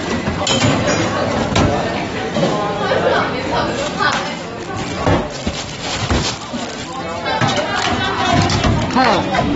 Qingzhing St. green bean soup慶忠街綠豆湯 - Greeting and lading out the green bean soup
Greeting and lading out the green bean soup in the store. 綠豆湯承裝與招呼聲
West Central District, Tainan City, Taiwan, 13 May 2014, 14:46